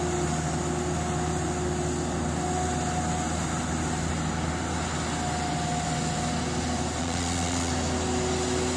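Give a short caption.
Caterpillar E120B excavator's diesel engine running steadily while it digs and swings, with a thin whine that comes and goes over the engine note.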